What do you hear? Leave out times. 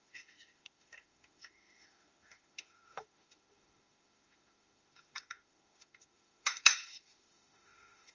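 Scattered small plastic clicks and taps as the parts of a toy train engine are handled and fitted together.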